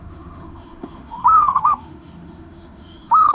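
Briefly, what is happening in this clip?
Perkutut (zebra dove) cooing over and over.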